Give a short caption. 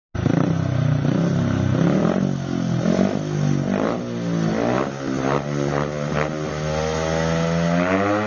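Speedway motorcycle engines revving.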